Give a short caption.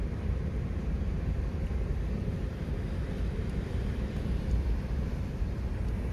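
Steady road and engine noise of a car cruising along a highway, heard from inside the cabin as a low rumble.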